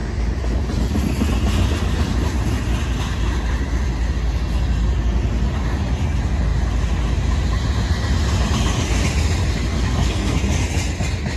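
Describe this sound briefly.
Freight cars, hoppers and tank cars, rolling past close by: a steady, loud rumble and rattle of steel wheels on the rails.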